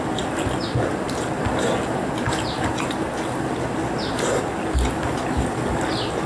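Close-up eating sounds: chewing, lip smacks and the wet squish of fingers mixing rice and curry on a plate, with a soft thump about four and a half seconds in. A few short, high, falling chirps come through faintly.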